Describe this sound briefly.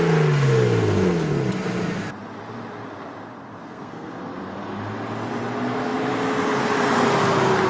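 A 1999 BMW 323is's 2.5-litre straight-six, heard from behind at the exhaust, revved in repeated quick blips, each rising and falling in pitch.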